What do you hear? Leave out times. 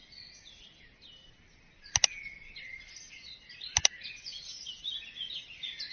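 Many small birds chirping continuously, faint.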